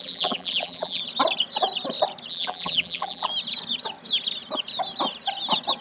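Chickens: a continuous chorus of high, quick, falling chick peeps, with short low clucks scattered through it.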